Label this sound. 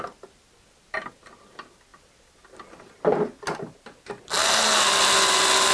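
cordless drill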